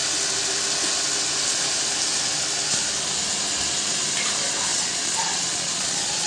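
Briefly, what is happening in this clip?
Steady sizzling hiss of chilli paneer, peppers and sauce cooking in a wok over a lit gas burner.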